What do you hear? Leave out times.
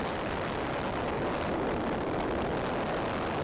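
Steady rush of wind over the onboard microphone of an FPV model plane gliding with its motor nearly off, with no motor tone.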